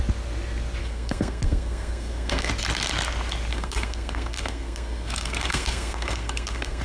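Metal wire shopping cart clicking and rattling as it is handled and pushed, with crinkling of plastic-wrapped goods in twice, over a steady low hum.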